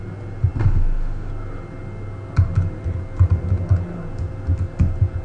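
Computer keyboard being typed on in short bursts of quick key clicks, over a faint steady hum.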